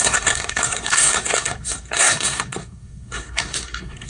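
Crinkling and tearing of a 1990 Fleer basketball pack's wax-paper wrapper as it is pulled open by hand, with a louder rustle about two seconds in; after that it goes quiet apart from a few light ticks.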